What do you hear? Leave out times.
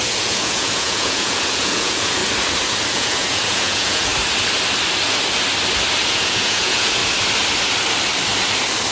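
Steady rush of a waterfall and stream, an even hiss with no break.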